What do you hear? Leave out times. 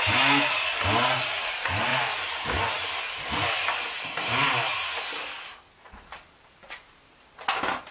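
Electric orbital sander running while held against a freshly cast pumice-concrete dome to vibrate and settle the concrete, its note pulsing as it is pushed and moved.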